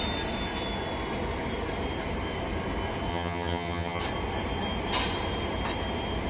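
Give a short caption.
Standing WDG-4 diesel and WAG-9 electric locomotives running steadily with a low rumble.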